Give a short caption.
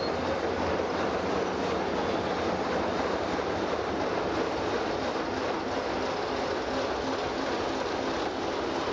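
Sulzer diesel engine of a 060-DA1 (LDE2100) diesel-electric locomotive running loud and steady alongside the platform.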